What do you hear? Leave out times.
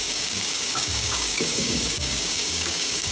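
Diced onions, tomatoes and capsicum sizzling steadily in a frying pan, with a few light clicks of a steel spoon on a plate as red chilli powder is scraped in.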